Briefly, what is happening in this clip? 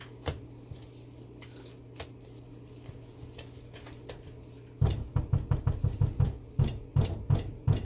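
Silicone spatula stirring and scraping thick, cooking hot-process soap batter in a stainless steel pot: soft scattered scrapes and light clicks.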